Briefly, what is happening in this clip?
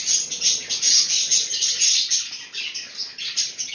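Flock of budgerigars chattering and warbling.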